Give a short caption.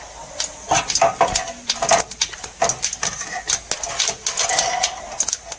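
Cumin seeds frying in hot mustard oil in a kadai: irregular crackling and popping over a faint sizzle as the seeds temper.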